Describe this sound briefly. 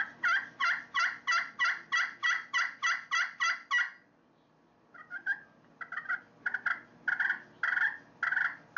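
Slate side of an Empire Game Calls Rapid Fire friction pot call, worked with a wooden striker to imitate a hen turkey.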